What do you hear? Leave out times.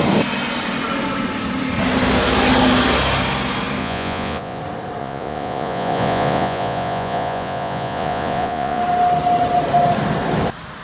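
Trams running on street track: wheel-on-rail rumble and clatter with a thin steady whine. Several abrupt changes break it up, as separate short passes follow one another.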